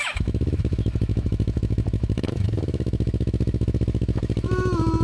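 Motorcycle engine idling close to its exhaust muffler, a steady, rapid, even train of exhaust pulses.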